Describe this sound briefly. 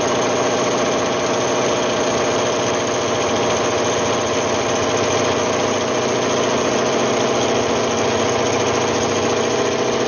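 Metal lathe turning down an annealed steel cold chisel: motor and gear whine over the noise of the tool cutting.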